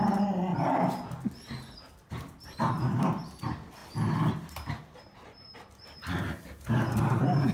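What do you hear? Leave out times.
Dogs growling in play as they tug on a towel between them.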